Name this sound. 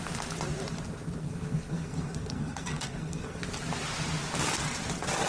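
handling noise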